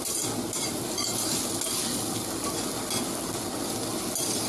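A wire whisk stirring beaten eggs as they fry in oil in a stainless steel pan: a steady sizzle with irregular clicks and scrapes of the whisk against the pan.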